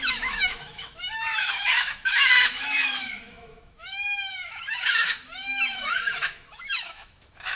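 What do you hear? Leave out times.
Peacock calling.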